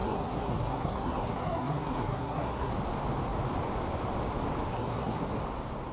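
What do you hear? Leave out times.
Steady rushing of stream water tumbling over rocks.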